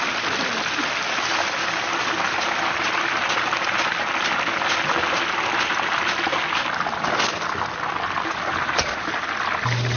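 Hot oil sizzling steadily as a batch of battered chicken gizzards deep-fries, with a few sharp metal clinks as a wire skimmer lifts the batch out; the sizzle thins somewhat toward the end.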